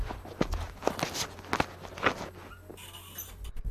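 Footsteps on a hard floor: a run of separate knocks over the first two seconds or so, then a rustle and a louder thump near the end.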